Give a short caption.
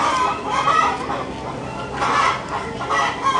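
Chickens clucking in a run of short calls repeated again and again.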